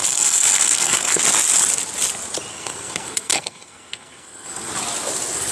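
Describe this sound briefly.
Close handling noise.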